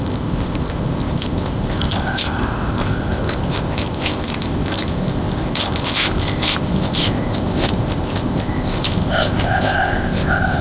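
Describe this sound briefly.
Close-miked chewing and biting of braised pork ribs: irregular wet mouth clicks and smacks with occasional crunches.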